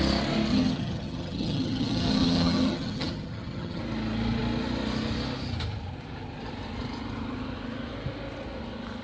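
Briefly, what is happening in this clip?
Motor traffic passing close by on a street.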